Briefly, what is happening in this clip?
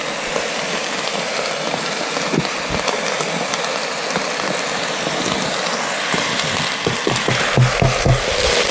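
Diced beef, onion and garlic sizzling in hot oil in a pot.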